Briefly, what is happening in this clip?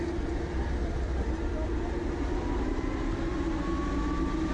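Ural truck running continuously as it drives over soft sand, its engine drone underlaid by a high whine that slowly drifts up and down in pitch.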